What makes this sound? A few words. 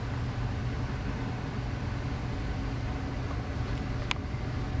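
hum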